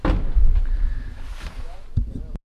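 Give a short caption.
Wooden-framed window being handled.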